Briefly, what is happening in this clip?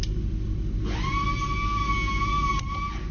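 Steady low machine hum.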